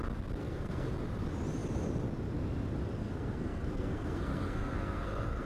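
Yamaha motorcycle cruising at about 55–60 km/h, its engine and wind rushing over the rider's camera microphone making a steady low rumble.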